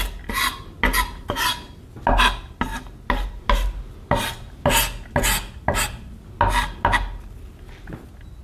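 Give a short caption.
Kitchen knife finely mincing a pile of onion on a ginkgo-wood cutting board, each stroke a crisp knock of the blade on the board.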